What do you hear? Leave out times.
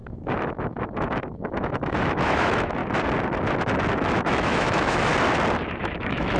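Wind buffeting the microphone of a camera carried on a moving bicycle.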